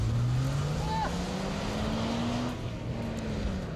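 Four-wheel-drive SUV's engine revving as the vehicle drives away across sand: its note rises steadily for nearly three seconds, then drops and fades near the end.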